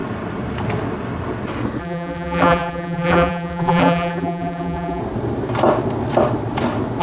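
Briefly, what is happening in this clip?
Cleaver chopping vegetables on a wooden cutting board: about a dozen sharp knocks of the blade meeting the board, at uneven intervals with pauses between bursts.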